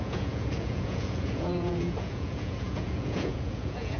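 Steady low rumble of shop background noise, with a short hummed voice sound about halfway through and a sharp click near the end.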